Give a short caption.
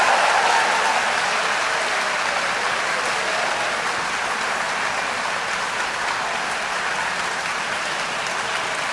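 Audience applauding steadily in a concert hall.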